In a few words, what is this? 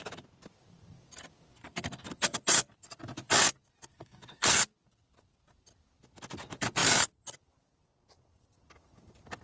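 hand tools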